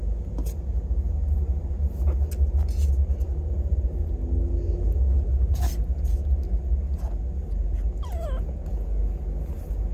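A British Shorthair–Ragdoll kitten gives one short mew falling in pitch, about eight and a half seconds in. A steady low rumble and a few soft clicks run underneath.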